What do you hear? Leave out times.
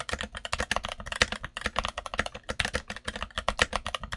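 Continuous fast typing on a Redragon K530 mechanical keyboard with Redragon Brown tactile switches and Cherry-profile doubleshot ABS keycaps, dampened with a Tempest mod, switch pads and felt: a steady stream of keystroke clacks.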